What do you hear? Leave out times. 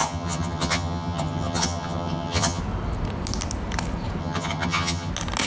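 Fingers handling and prying at a small cardboard model-car box to open it.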